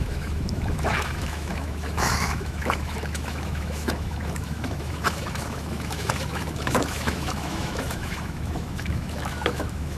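Shallow seawater splashing and sloshing as stingrays thrash at the surface while being hand-fed, in short irregular splashes, over a steady low rumble.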